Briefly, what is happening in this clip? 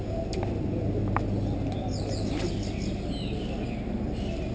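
High-pitched animal chirping.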